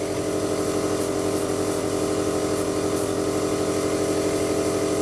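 Small airbrush compressor running steadily with a hum, under an even hiss of air.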